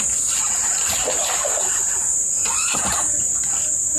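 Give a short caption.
A steady, high-pitched insect drone from crickets or cicadas, the loudest sound throughout, with short rustles of leaves and brush now and then.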